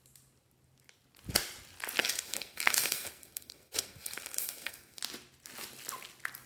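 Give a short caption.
Hands squeezing and kneading fluffy slime packed with foam beads, giving irregular wet clicks and crackles in clusters as the slime is pressed and pulled.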